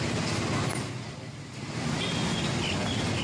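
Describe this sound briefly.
Outdoor ambience: a steady low rumble like distant road traffic.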